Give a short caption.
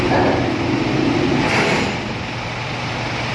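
Truck engines idling on a ferry's vehicle deck, a steady low hum.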